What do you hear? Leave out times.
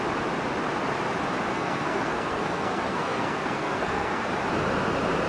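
River water rushing in a steady, unbroken roar of white noise.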